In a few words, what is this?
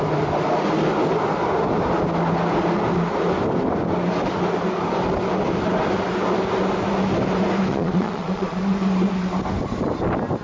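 electric train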